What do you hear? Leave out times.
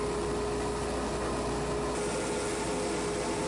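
Wood lathe running steadily with a constant motor whine as sandpaper is held against the spinning pen blanks.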